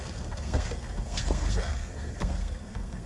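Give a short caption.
Wind buffeting the microphone over water slapping and splashing against a fishing kayak's hull on the open sea.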